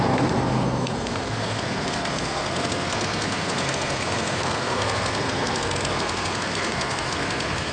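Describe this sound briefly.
G-scale model trains running on garden-railway track.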